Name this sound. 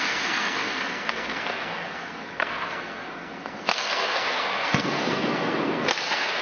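hockey stick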